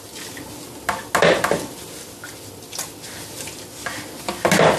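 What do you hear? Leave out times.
Metal gas-hob grates clattering and clanking against the stovetop and a plastic bowl as they are washed by hand and set back in place: about a dozen separate knocks.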